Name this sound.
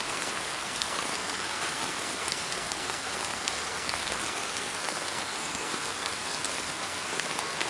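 rain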